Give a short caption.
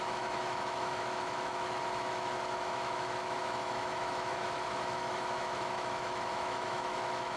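An amplifier's thermostat-controlled high-speed cooling fan running steadily, switched on because the heat sink has warmed to the set temperature: an even rush of air with several steady whining tones.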